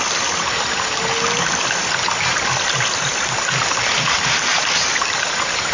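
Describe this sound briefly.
Steady, even rushing noise like running water, with a few faint whistle-like glides over it.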